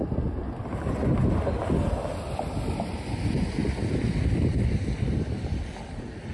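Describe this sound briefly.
Wind buffeting the microphone in irregular gusts, a low rumble.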